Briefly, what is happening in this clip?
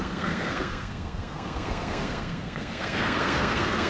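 Small waves breaking and washing up a sandy beach.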